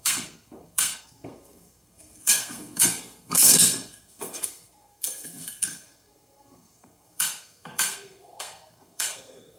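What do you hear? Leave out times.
Screwdriver working the screws of a metal ceiling junction box to take it down.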